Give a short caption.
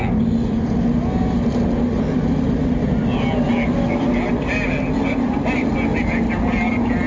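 A pack of late model stock cars' V8 engines droning together on pace laps in double file.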